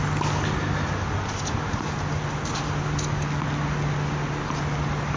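Tennis ball struck by racquets and bouncing on a hard court: four sharp pops spaced about a second or more apart, the first two loudest, over a steady low hum.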